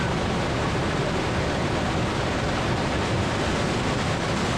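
Waterfall in heavy monsoon flow, white water rushing over rocks right at the microphone: a steady, even rush of water.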